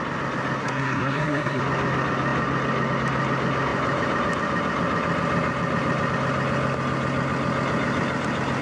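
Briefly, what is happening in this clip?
Heavy diesel semi-truck engine idling steadily with a low hum.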